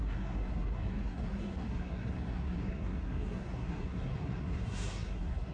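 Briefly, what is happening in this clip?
BNSF double-stack intermodal freight train's container well cars rolling past: a steady low rumble of steel wheels on rail with a few sharp clanks. A grade-crossing bell rings throughout.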